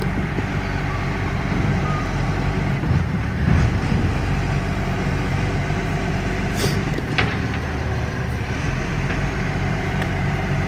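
Recycling truck's engine running steadily down the street, a low drone with a couple of faint knocks.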